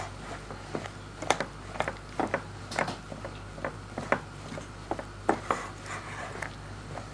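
Whisk working a stiff flour dough in a glass bowl: irregular clicks and short scrapes as the wires knock and drag against the glass.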